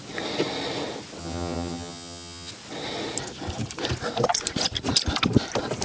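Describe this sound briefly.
Soft handling noise as a glued wooden strip is pressed along the edge of a multiplex plywood panel.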